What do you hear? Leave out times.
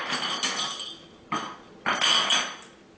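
Small hard objects clinking and knocking as they are handled and set down one by one on a tile floor.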